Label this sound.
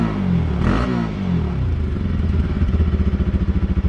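motorcycle exhaust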